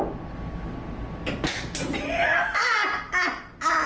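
A sharp knock near the start and a few quick clicks about one and a half seconds in, then a woman laughing from about two seconds on.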